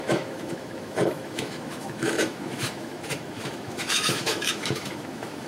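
Small chisel cuts in high-density urethane foam, with a few sharp clicks as chips pop out. About four seconds in comes a short brushing, rubbing sound as a hand sweeps over the foam carving and turns it on the mat.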